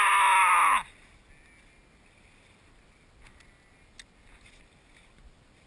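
A single loud wordless yell right at the microphone, about a second long, its pitch dropping at the end. Afterwards it is quiet apart from a couple of faint clicks.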